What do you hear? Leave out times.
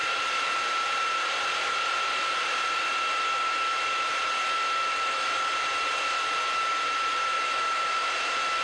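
Tilting vacuum mixing machine running its blending agitator and high-speed homogenizer.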